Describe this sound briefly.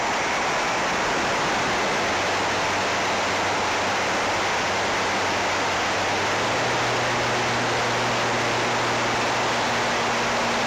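Parkzone Radian RC glider's electric motor and propeller running at full power during the climb, a steady hum under a loud rush of air on the onboard camera.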